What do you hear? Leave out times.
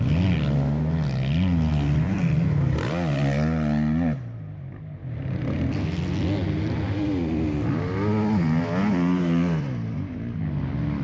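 Off-road enduro motorcycle engines revving hard, pitch climbing and falling again and again through gear changes.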